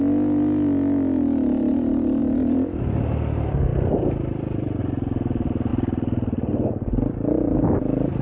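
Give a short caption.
An engine running and revving, its pitch rising and falling repeatedly.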